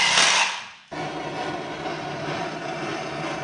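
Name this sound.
power tool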